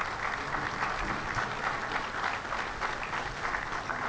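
Audience applauding steadily, many hands clapping at once, fairly quietly.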